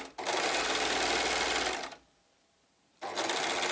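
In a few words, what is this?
serger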